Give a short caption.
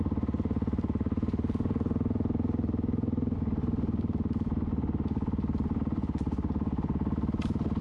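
Honda CRF 450L's single-cylinder four-stroke engine running at steady revs while riding a dirt track.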